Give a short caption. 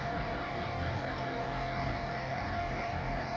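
Truck-mounted borewell drilling rig running steadily, a continuous engine drone with a steady whine on top.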